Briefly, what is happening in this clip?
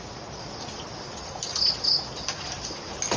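Insects chirping.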